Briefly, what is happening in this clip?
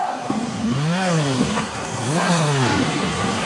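Škoda Fabia R5 rally car's turbocharged four-cylinder engine driven hard through a corner.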